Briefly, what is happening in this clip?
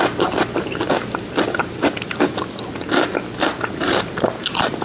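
Close-miked ASMR chewing of crunchy celery, with wet mouth noises and many small crackles.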